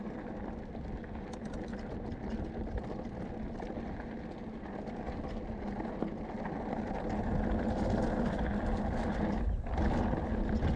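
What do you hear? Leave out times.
Mountain bike rolling fast downhill over a loose, rocky dirt trail.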